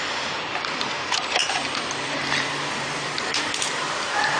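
Small hard plastic toys knocking and clicking together as they are handled: a handful of separate sharp clicks, the loudest about one and a half seconds in.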